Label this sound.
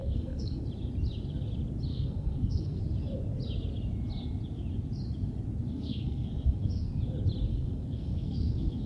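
bird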